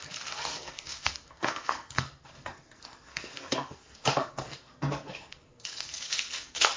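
Plastic shrink-wrap and foil card packs crinkling and rustling as a hockey card box is unwrapped and its packs pulled out, with several sharper crackles and light knocks as packs are set down on a glass counter.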